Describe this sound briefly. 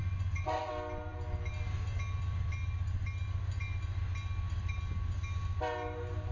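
A Canadian Pacific EMD SD60 locomotive's air horn sounds four blasts for a grade crossing, the last two short and close together. Under it the diesel locomotives run with a steady low rumble as they pull the freight train away, and the crossing signal bell keeps ringing.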